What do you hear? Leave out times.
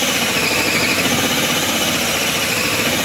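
Hole saw in a DeWalt cordless drill cutting down through a hard laminate floor. It gives a continuous high, wavering squeal over the drill's whirr.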